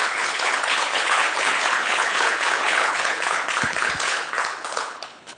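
A small audience applauding, steady clapping that tapers off and stops near the end.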